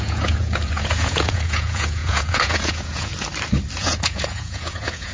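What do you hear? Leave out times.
Packaging being handled: plastic and paper crinkling and tearing in irregular spurts.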